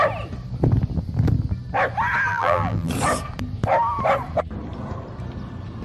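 A dog barking: quick, short barks about twice a second at first, then two longer drawn-out calls a few seconds later.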